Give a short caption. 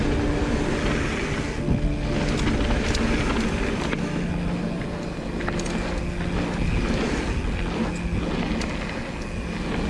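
Mountain bike riding down a bike-park trail: wind buffeting the microphone over tyre rumble, with frequent sharp rattles and knocks from the bike over bumps and a steady buzzing hum underneath.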